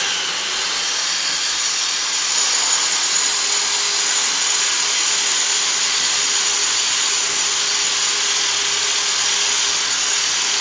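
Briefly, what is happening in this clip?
Angle grinder running steadily against a forged steel scroll clamped in a vise, cleaning and smoothing the metal, a continuous high grinding hiss.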